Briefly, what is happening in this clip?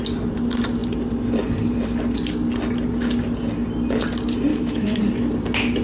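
Close-miked chewing and biting of steamed broccoli: soft, wet chewing with scattered small crunches and mouth clicks. A faint steady low hum runs underneath.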